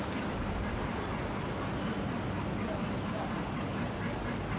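Isle of Man Railway narrow-gauge steam locomotive working slowly in the distance: a steady hiss of steam with scattered light clanks and clicks from the engine and track.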